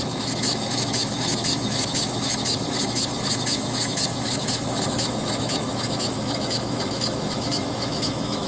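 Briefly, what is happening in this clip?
Monarch lathe running while a cutting tool takes a facing cut on a heat-treated and tempered 4140 steel sheave, a steady scraping cut over the machine's hum.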